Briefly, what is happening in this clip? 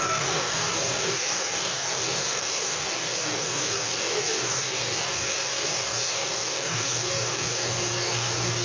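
Steady noise of large factory machinery running.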